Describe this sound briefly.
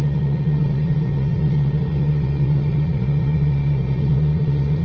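Steady low drone inside the cabin of an MD-90 airliner standing at the gate, with the aircraft's machinery running.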